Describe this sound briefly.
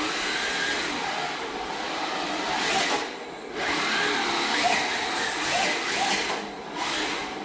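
Electric 1/10-scale rear-wheel-drive RC drift car driven on a concrete floor: the motor whines and the hard drift tyres hiss as they slide. The sound surges and eases over and over with the throttle.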